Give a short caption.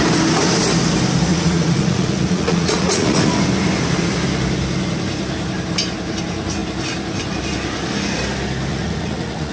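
Tyre-changer machine and tyre work.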